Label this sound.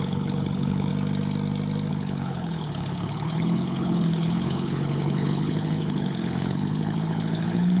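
car engine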